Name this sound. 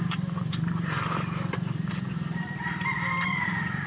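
rooster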